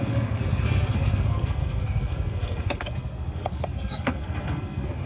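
Yamaha motor scooter's engine running as the scooter rolls along at walking pace, a steady low rumble with a few light clicks.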